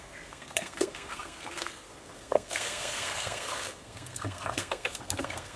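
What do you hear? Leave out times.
Hands washing limes and lemongrass in a bowl of water.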